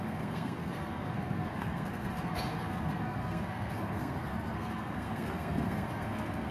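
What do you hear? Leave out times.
Alstom Citadis Dualis tram-train heard from inside the passenger cabin while running at speed: a steady rumble of wheels on rail and running gear, with a few light clicks.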